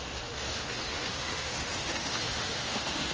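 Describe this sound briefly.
Steady rushing noise of running water, broken by a few abrupt cuts.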